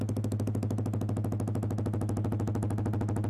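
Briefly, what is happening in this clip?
Yamaha R15 V3's 155 cc single-cylinder engine idling steadily through an aftermarket Austin Racing full-system exhaust in carbon fibre finish.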